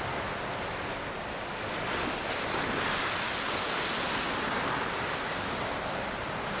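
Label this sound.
sea waves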